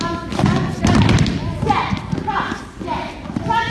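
Dancers' feet thumping and stepping on a stage floor, several quick footfalls in the first second and a half, with voices talking over the second half.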